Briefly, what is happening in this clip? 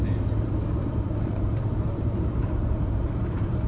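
Cabin noise inside an Airbus A330-200 taxiing, with the steady low rumble and hum of its Pratt & Whitney PW4000 engines at taxi power. Scattered faint clicks run through it.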